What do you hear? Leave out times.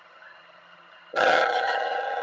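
Union Pacific diesel freight locomotives sounding their multi-note air horn in three blasts.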